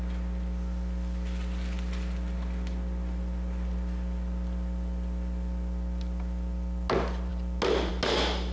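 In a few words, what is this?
hammer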